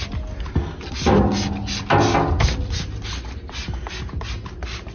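Quick rubbing strokes of a brush and wet cleaner scrubbing a furnace blower wheel's metal fins. Two short squeaks fall in pitch about one and two seconds in, the loudest sounds.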